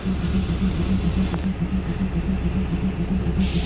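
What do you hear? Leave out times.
Diesel train engine idling in a steady low drone while the train stands at a station.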